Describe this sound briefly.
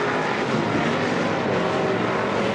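A pack of dirt-track hobby stock race cars running flat out, several engine notes overlapping and rising and falling as the cars go around the oval.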